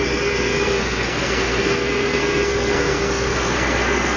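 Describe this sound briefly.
Combine harvester running steadily at close range: a constant engine and machinery drone with a steady whine, as rice grain is augered out through its unloading pipe.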